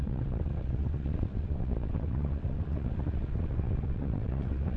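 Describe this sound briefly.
Strong wind rushing over the camera microphone of a road bike descending at speed.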